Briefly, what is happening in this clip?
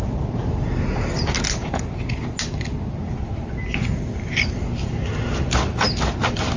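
Scattered sharp metal clicks and taps from a broken, corroded car battery cable clamp being worked by hand on its terminal post.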